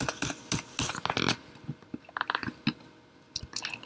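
Computer keyboard keys and mouse buttons clicking: a quick scatter of sharp taps in the first second and a half, the loudest about a second in, then a few fainter taps later.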